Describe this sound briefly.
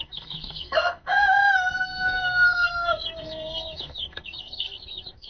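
A brooder full of chicks peeping constantly in quick high cheeps.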